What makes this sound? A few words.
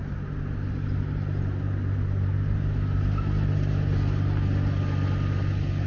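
litter vacuum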